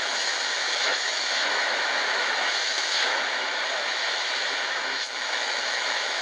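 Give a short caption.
Steady static hiss from the Tecsun GR-138 portable radio's speaker as its dial is tuned slowly between stations.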